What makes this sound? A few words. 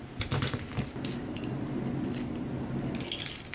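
knife chopping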